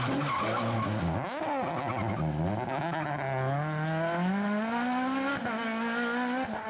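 Peugeot 306 Maxi kit car's 2-litre four-cylinder rally engine, revs dropping hard as the car brakes and shifts down into a bend, dipping almost out for a moment about a second in, then climbing steeply as it accelerates away. The note steps down once about five seconds in, an upshift, and falls away near the end as the throttle is lifted.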